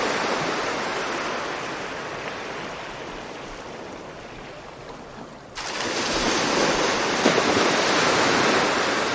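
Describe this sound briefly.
Ocean waves breaking on a shore.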